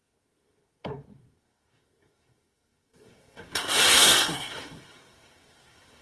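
One sharp thud about half a second in, then a shower curtain yanked open, its rings scraping along the metal rod, a little over three seconds in; the curtain pull is the loudest sound.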